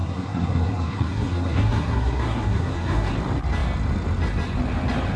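Steady traffic and road noise with a motorcycle engine running as it rides along.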